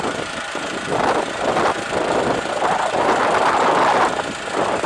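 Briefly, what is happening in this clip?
Case IH 1685 tractor's four-cylinder diesel engine running as the tractor drives over gravel.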